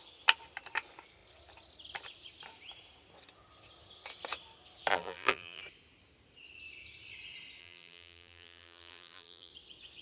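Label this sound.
knife chopping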